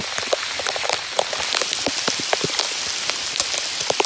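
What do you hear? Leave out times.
Heavy rain, with a dense, irregular patter of drops striking close to the microphone as sharp ticks.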